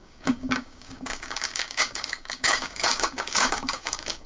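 Foil wrapper of a trading-card pack crinkling and crackling as it is handled, a busy run of sharp crackles and rustles.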